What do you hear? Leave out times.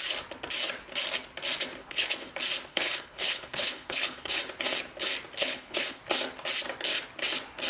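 Hand ratchet with a 10 mm socket, swung back and forth to back off nuts.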